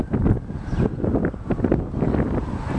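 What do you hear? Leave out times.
Wind buffeting the camera's microphone: an uneven, gusting noise.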